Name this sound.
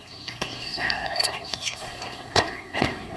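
ladder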